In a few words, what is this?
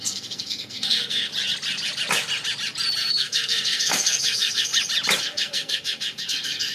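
songbird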